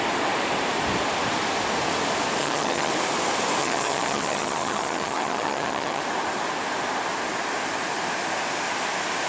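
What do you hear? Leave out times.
Ocean surf breaking and washing up a sandy beach: a steady rush of water noise.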